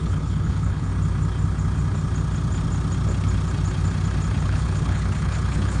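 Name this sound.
car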